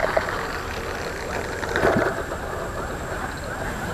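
Steady low rush of a flowing river, with a couple of light knocks from the fishing rod being handled, one at the start and one about two seconds in.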